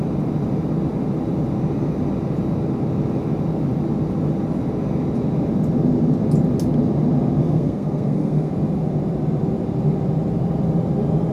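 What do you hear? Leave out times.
Airbus A319's jet engines running at low thrust as it taxis, heard inside the cabin.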